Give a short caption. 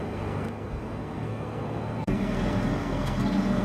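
Diesel farm machinery running, chiefly a telehandler's engine as it loads and tows a mobile silage feed hopper. The engine note changes several times.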